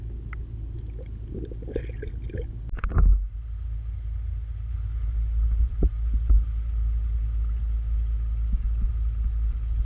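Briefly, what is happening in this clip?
Garden pond water heard through a camera that dips under the surface and comes back out. Above water there is a steady trickling hiss over a low rumble.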